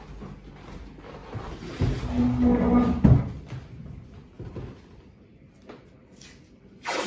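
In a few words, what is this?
masking tape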